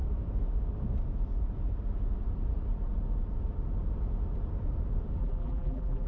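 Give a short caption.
Steady in-cabin road noise of a car driving along a highway: a low, even rumble of tyres and engine with no changes.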